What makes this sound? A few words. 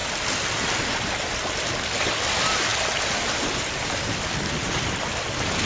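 wind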